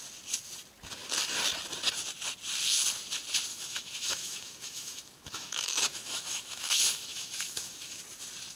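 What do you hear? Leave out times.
Dry, unsoaked, slightly baked gridded floral foam being broken and crushed between gloved fingers.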